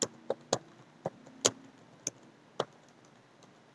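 Computer keyboard keystrokes: about seven separate, irregularly spaced clicks as a short command is typed, stopping after about three seconds.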